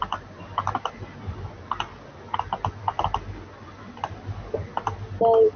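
Scattered clicks of typing on a computer keyboard, a few keystrokes at a time with short pauses between, heard faintly over a video call. A voice starts just before the end.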